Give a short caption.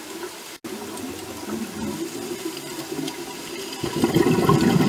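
Scuba diver breathing through a regulator underwater.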